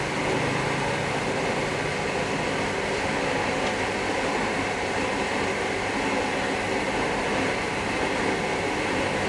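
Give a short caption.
Air spray gun hissing steadily while spraying a coat of clear lacquer, with a few steady tones humming under the hiss.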